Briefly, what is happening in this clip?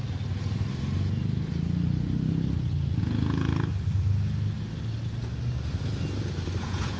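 Boeing 737 jet engines rumbling during the landing rollout.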